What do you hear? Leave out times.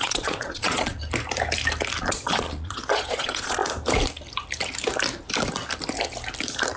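Hands squeezing and kneading slime.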